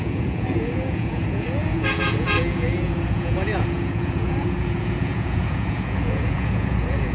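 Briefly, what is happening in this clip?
Steady low background rumble of distant traffic.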